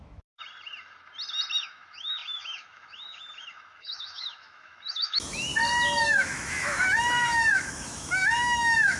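Small birds chirping with quick high notes, then, about halfway through, a peacock calling loudly five times, about once a second, each call a rising-and-falling wail over steady background noise.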